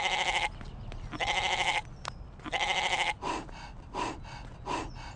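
Goat bleating: three loud, quavering bleats a little over a second apart, followed by a run of shorter, quieter bleats.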